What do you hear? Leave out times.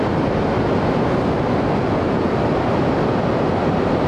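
Pacific Ocean surf breaking on the beach: a steady, unbroken rush of waves at an even level, with no single wave standing out.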